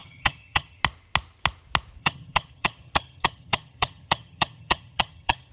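Hatchet striking the flat top of a carved wooden stake, driving it into soft ground: a steady run of quick, even knocks, about three a second, that stops just before the end.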